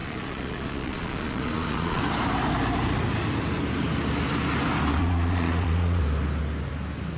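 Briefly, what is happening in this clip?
Motor-vehicle traffic.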